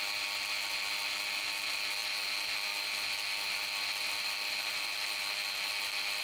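Sonic Scrubber battery-powered cleaning brush running with a steady high buzz, its bristles held against a phone circuit board; it stops abruptly near the end.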